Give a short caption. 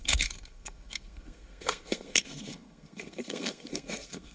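Clicks and light knocks of Glock pistols being handled and checked, their slides and parts clicking and the guns set down and picked up from a padded gun bag. The knocks come irregularly.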